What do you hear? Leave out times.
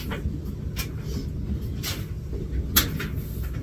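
Light clicks and knocks from clothes and a plastic laundry basket being handled while loading a washing machine.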